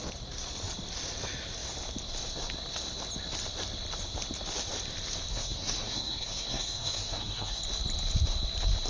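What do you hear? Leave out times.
A steady chorus of crickets chirping, heard as one continuous high-pitched trill.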